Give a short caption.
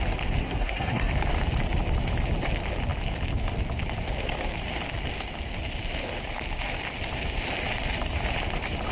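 Mountain bike tyres crunching and crackling over a gravel trail while riding, with a few scattered clicks and rattles.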